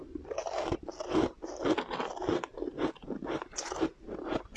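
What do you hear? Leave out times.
Close-miked biting and chewing of crisp, flaky pastry cookies: a dense, irregular run of crunching and crackling that goes on without a break.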